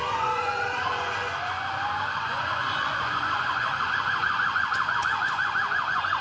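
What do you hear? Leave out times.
Several vehicle sirens sounding together.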